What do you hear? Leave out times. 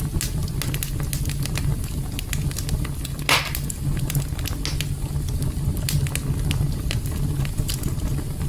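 Campfire crackling: a steady low rumble of burning wood with many small crackles throughout, and three louder pops spread through it.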